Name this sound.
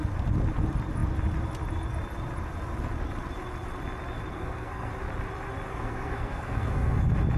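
wind noise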